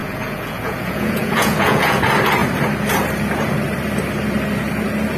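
Excavator's diesel engine running, picking up about a second in, with a quick run of metal clanks and knocks lasting about a second and a half.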